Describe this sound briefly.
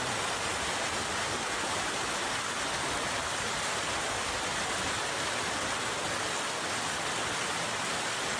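Steady, even rush of a shallow river running over rocks.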